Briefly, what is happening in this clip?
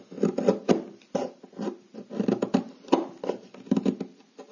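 Opinel No. 8 garden knife whittling a wooden stick: a run of short scraping cuts, one after another, as the steel blade shaves curls off the wood.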